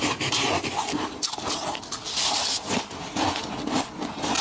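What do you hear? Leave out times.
Soft freezer frost ice being bitten and chewed close to the microphone: a dense, irregular run of crisp crunches and squeaks.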